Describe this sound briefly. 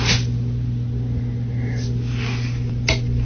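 Three small clicks of the Basys 3 FPGA board's slide switches being flipped by hand.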